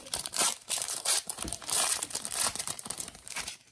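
Foil Pokémon booster pack wrapper crinkling and tearing as it is pulled open by hand: a dense run of sharp crackles that stops shortly before the end.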